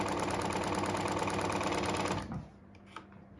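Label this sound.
sewing machine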